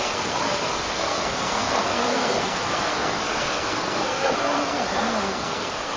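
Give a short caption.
Steady rushing of a large indoor waterfall.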